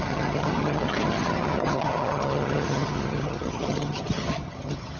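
A person climbing into the third-row seat of a Toyota Land Cruiser Prado: rustling of clothing and upholstery with several knocks and bumps, the loudest pair about two seconds in.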